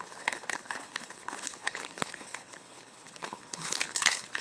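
Rustling and crinkling with many small, sharp clicks and taps, thickest near the end, as a kitten paws and grabs at makeup and other small items.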